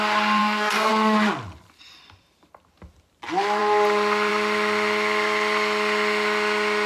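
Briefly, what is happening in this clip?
Stick blender running in a plastic cup of cold process soap batter in two bursts.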